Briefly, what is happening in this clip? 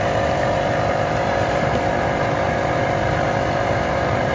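Steady machine hum with several held tones, even and unchanging throughout.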